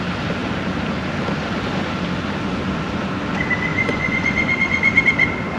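A bird calling over a steady background hiss: about three and a half seconds in, a fast run of clear, evenly pitched notes, about seven a second, that grows louder for some two seconds and then stops.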